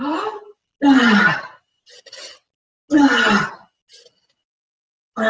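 A woman's heavy voiced exhales, four of them a second or two apart, each falling in pitch: breathing out hard with effort during a dumbbell workout set.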